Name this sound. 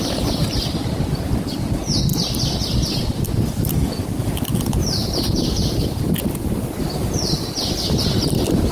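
animal call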